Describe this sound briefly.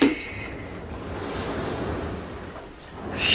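A woman's audible breathing during a Pilates stretch.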